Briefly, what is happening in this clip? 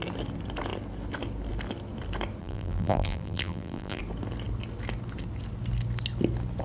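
Close-miked chewing of a mouthful of cheesy lavash casserole with sausage: soft wet mouth clicks and smacks, with a few sharper clicks scattered through.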